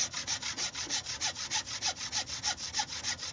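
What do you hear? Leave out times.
Thin-bladed hand saw cutting through a square hardwood post, the blade rasping back and forth in quick, even strokes.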